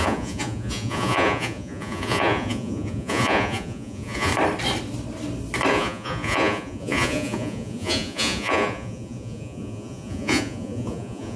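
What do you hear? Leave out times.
Large chef's knife chopping down onto a cutting board.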